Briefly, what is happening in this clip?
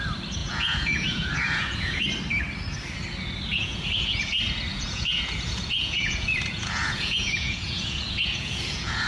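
Birds chirping and calling in many short notes, one after another, over a steady low background rumble.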